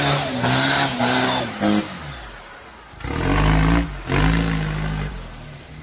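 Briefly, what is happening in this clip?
Off-road 4x4 engines in a Troller and a Toyota Bandeirante revving hard while driving through deep mud. The revs climb and fall in about five long surges, with short dips between them.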